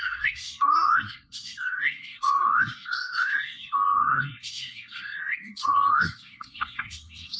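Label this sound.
parakeet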